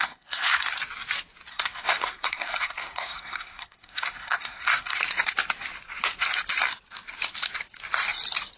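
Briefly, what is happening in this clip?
A small cardboard toy box being torn open and handled by hand, tearing and crinkling.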